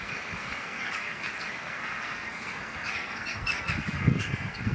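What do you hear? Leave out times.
A large flock of common starlings chattering together in a continuous, dense wash of calls.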